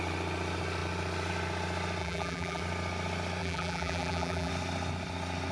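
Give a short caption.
Heavy diesel engine of a road-construction machine running steadily at constant speed.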